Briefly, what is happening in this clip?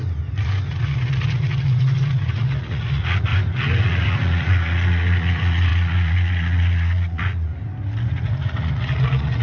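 Monster truck engine revving hard and loud as the truck drives and turns on a dirt track.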